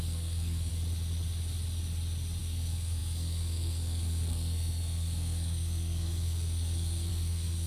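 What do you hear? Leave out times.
Single-engine Cessna's piston engine and propeller running as a steady, loud drone, heard from inside the cabin.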